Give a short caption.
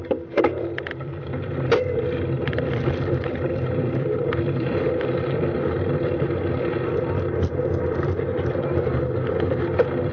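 Steady rush of tyre and wind noise picked up by a camera on a road bike's handlebars while the bike rolls down a paved road.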